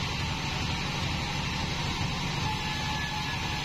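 Large sawmill bandsaw running steadily: a constant hiss with a low drone and a thin steady whine, with no change in pitch or level.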